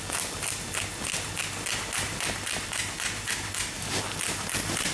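Kitchen scissors snipping along the frills of a lemon sole, cutting off the fin fringe in a steady run of short snips, about three or four a second.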